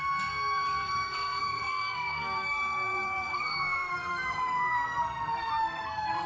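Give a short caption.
Several emergency-vehicle sirens sounding together.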